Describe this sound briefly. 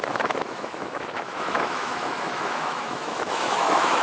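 Wind rushing over the microphone of a camera on a moving bicycle, mixed with the noise of passing road traffic.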